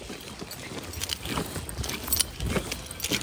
Soundscapes > Urban
Walking to car and driving ambience
A simple stereo recording of walking to my car and driving away. Recorded on iPhone SE (3rd Gen).